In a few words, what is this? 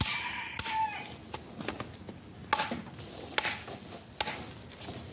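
bark chopping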